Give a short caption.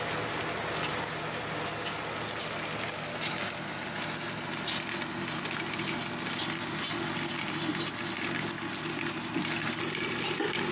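Live sawagani freshwater crabs crawling over one another in a stainless steel pot: a steady fine crackle of legs and shells scratching and ticking.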